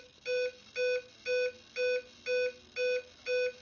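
Kontronik Kolibri 140 LV ESC beeping through the Pyro 650 motor in programming mode: a series of short, even pitched beeps about two a second, stopping shortly before the end. The beep series counts off a programming mode number as the ESC steps toward mode 10.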